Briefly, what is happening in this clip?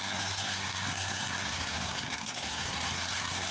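Continental IV-1430 inverted V-12 aircraft piston engine running steadily.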